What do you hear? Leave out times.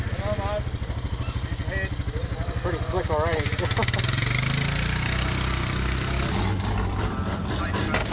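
A 360 sprint car's V8 engine running at low speed as the car rolls around a dirt oval, heard from the cockpit.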